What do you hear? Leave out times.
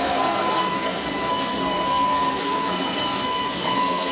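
Ransburg RMA rotary bell atomizer with indirect-charge electrodes, its air turbine spinning the bell while it sprays waterborne paint onto a bumper fascia. It makes a steady high whine over an even rush of air, swelling slightly now and then as the robot arm sweeps.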